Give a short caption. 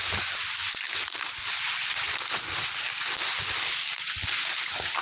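Tall grass being pulled up by hand: a steady rustling with many small snaps and crackles as the stems break.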